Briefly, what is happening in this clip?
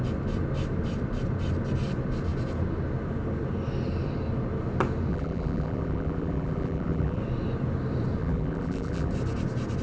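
Charcoal scratching and rubbing on paper in runs of quick, short strokes with pauses between them, over a steady low hum.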